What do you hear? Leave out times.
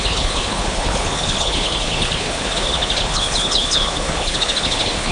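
Birds singing in the woodland beside the line: several songs of trills and quick runs of short repeated notes, over a faint steady low hum.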